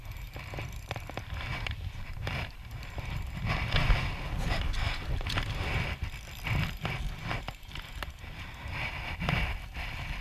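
Spinning reel being cranked as a hooked fish is played in, with short clicks over a steady noisy rumble of handling and wind on the microphone. The noise swells about three and a half seconds in.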